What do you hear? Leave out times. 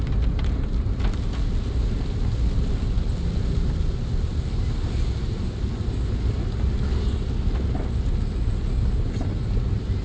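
Steady low rumble of a car driving on a wet road, heard inside the cabin, with the hiss of rain on the windscreen and scattered faint ticks.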